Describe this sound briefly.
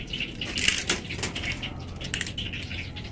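Dry whole spices such as cinnamon sticks, bay leaves and cardamom crackling as they are crumbled by hand and scattered over raw chicken pieces in a large aluminium pot.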